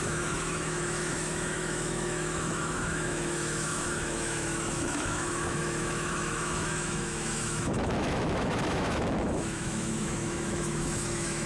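Shetland 498 motorboat's outboard motor running steadily at speed, with wind and water rushing past. About eight seconds in, a burst of rushing noise drowns the engine for nearly two seconds.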